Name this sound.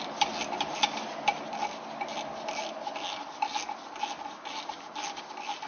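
ratchet wrench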